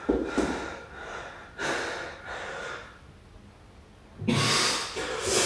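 A man breathing hard and strained through a held plank: a few short breaths, a pause of over a second, then louder heavy breaths near the end.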